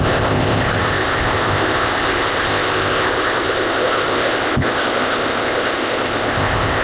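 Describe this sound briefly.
Sea surf breaking and washing over shoreline boulders in a steady rushing wash.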